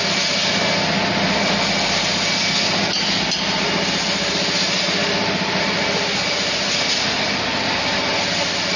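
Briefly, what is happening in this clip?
Automatic paint-spraying machine for cabinet doors running: a steady mechanical hum and hiss.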